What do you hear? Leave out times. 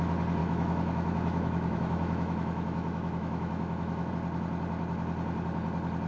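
Boat engine running steadily at low speed, a constant drone with no change in pitch, while the boat motors slowly along a search line.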